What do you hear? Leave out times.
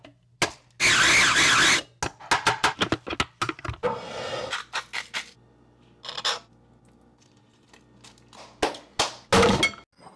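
A run of kitchen sounds.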